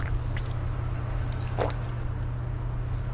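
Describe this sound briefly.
Mouth sounds of a man downing a shot of soju and chewing: a few faint wet clicks and smacks over a steady low hum.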